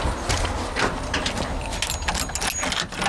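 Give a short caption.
Keys jangling and a rapid run of metallic clicks and rattles as a front door's deadbolt and knob are unlocked and worked.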